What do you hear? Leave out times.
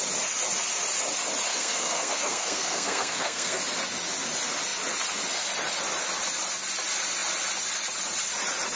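Pressure-washer jet spraying water into a foam-covered engine bay, rinsing the foam off.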